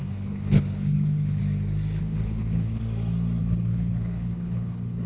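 A motor vehicle's engine running steadily nearby, a low even hum with a few steady tones, which cuts off suddenly near the end.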